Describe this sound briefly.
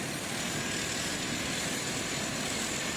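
Beechcraft King Air C90B's Pratt & Whitney PT6A turboprop starting.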